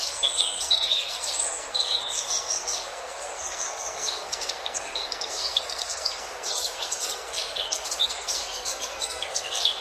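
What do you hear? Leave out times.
Woodland birds chirping and singing.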